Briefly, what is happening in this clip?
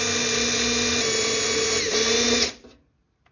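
Rusty pressed-steel toy truck parts being handled: irregular scraping and clicking as a bent wire handle is worked free of the corroded steel.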